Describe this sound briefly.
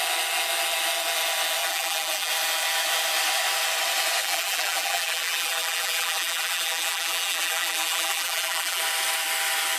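YAG laser cutting machine cutting through thick metal plate: a steady hiss with several constant tones, and one short click late on.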